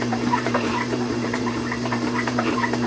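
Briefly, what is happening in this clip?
Electric potter's wheel running with a steady hum while wet hands throw a clay wall, the wet clay and slip giving a constant fine crackle of small squelching ticks, with a few sharper clicks.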